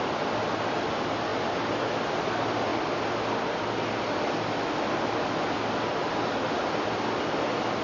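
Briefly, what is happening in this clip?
Steady rushing ambience of an underground railway station, with a JR East E231 series 800-number commuter train standing at the platform, and a faint low hum under it.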